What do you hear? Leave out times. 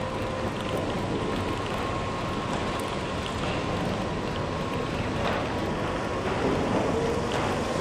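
Sennebogen 735 pick-and-carry material handler driving with a bundle of logs in its grapple.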